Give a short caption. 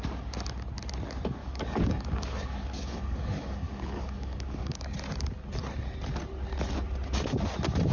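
Pickup truck's engine humming low, heard from inside the cab, with a handful of sharp clicks and knocks from handling the phone and the truck door as the driver climbs out.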